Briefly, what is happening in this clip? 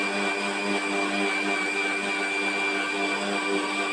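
Kitchen mixer grinder running at steady speed, blending water and protein shake powder in its steel jar: a motor hum with a steady high whine over it.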